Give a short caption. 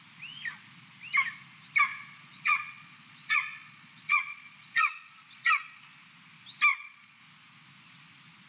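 Golden eagle chick giving a long series of high, thin food-begging whistles while being fed.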